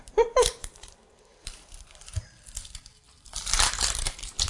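Dry, papery onion skin being peeled and torn off a whole onion by hand, crackling, loudest in a run of crinkling near the end. A short voice sound comes about half a second in.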